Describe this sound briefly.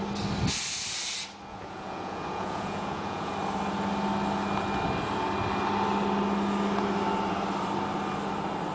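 1989 Gillig transit bus's Detroit Diesel 6V92 two-stroke V6 diesel idling steadily.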